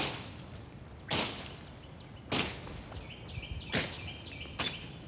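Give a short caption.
18-inch Ozark Trail machete chopping through brush and wild rose stems.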